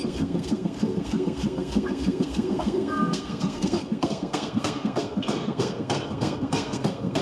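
Forging hammer machinery running, with a steady low rumble and a rapid rhythmic knocking of about three knocks a second that grows more distinct after the middle.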